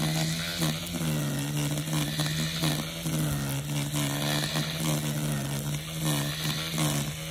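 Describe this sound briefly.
Makita DUR190U 18V brushless cordless line trimmer running steadily, its spinning nylon line cutting grass. A steady motor whine over a whirring hiss.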